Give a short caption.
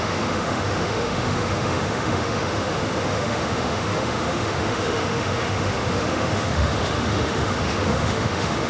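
Car engine idling with a steady low rumble.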